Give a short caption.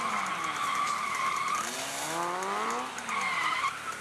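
Lotus Elise drifting: its engine revs rise and fall over and over as the throttle is worked.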